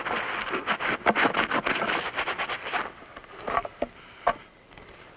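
Dry brush and dirt crackling and scraping as they are cleared off a stone grave marker by hand: dense rustling with many small snaps for about three seconds, then a few separate clicks.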